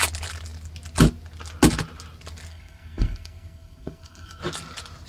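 Foil trading-card booster packs crinkling as they are handled and set down on a table, with a few sharp knocks; the loudest comes about a second in and two more follow within the next two seconds.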